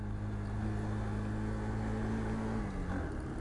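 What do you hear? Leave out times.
Motorcycle engine pulling hard up a steep climb, running steadily.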